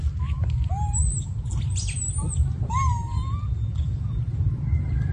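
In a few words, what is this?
monkey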